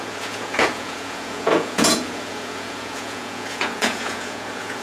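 A metal spoon clinking against the side of a stainless-steel saucepan while stirring thick chowder: about five sharp clinks, the loudest about two seconds in, over a steady low hum.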